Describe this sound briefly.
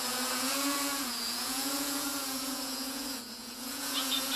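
450-size quadcopter's electric motors and propellers whirring, the pitch rising and falling as the throttle changes.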